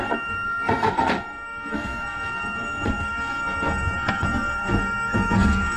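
Knocks and clunks from handling at the lifeboat's helm console, loudest in a quick cluster about a second in, then lighter scattered clicks. A steady high tone sounds throughout.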